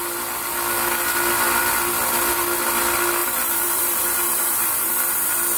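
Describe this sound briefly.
Harbor Freight 1x30 belt sander running steadily with a constant motor hum while a hatchet's edge is ground on the belt.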